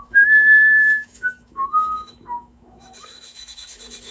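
A man whistling a few notes of a tune: a held high note about half a second in, then several short notes stepping down. Near the end comes a faint scratchy scrubbing of a cleaning brush on pistol parts.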